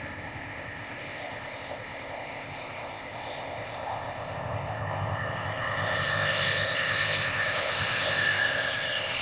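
A pair of diesel locomotives hauling a passenger train approaches, its engine drone growing louder from about halfway through. A high steady whine rides over it in the second half.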